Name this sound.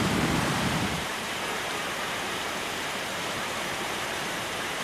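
river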